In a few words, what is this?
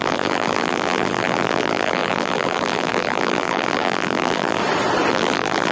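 river water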